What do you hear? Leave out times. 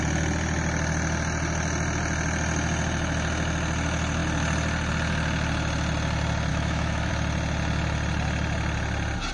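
Tractor diesel engine running steadily at idle, with a strong low hum.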